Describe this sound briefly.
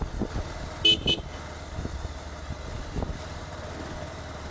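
City road traffic heard from a moving vehicle.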